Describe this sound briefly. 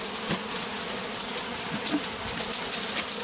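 Honey bees buzzing steadily in large numbers around freshly cut-out comb, a colony disturbed during removal. Scattered sharp knocks and clicks from comb and tools being handled break through the buzz a handful of times.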